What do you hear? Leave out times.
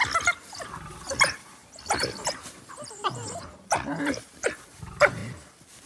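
A pack of African wild dogs calling: many short, high-pitched calls in quick succession, the excited chatter of the pack mobbing a lioness.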